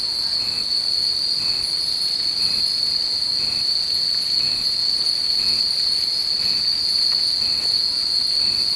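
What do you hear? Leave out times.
Many wind chimes (fūrin) hung in a tree, tinkling lightly in the breeze, under a loud, steady, high-pitched insect drone typical of summer cicadas.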